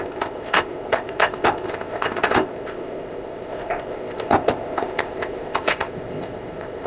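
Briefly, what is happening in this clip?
Irregular clicks, taps and knocks of motorcycle tail-section plastics and the grab handle being handled and fitted to the frame.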